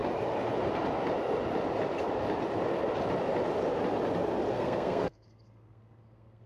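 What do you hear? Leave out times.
Freight train approaching and passing close by. It grows louder as the locomotive nears.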